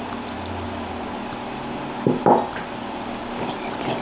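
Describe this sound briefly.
Wire hand whisk stirring pancake batter in a glass mixing bowl, the wires scraping and clinking against the glass.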